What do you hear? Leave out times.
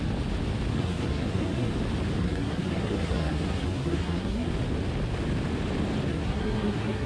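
Cessna 172 landing: airflow rushes over the outside-mounted camera during the final approach and touchdown.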